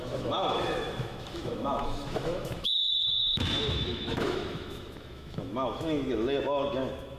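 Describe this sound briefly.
A basketball being dribbled on a hardwood gym floor, a series of sharp bounces in a large hall, with voices calling out at times.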